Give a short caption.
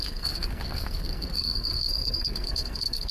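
An insect trilling.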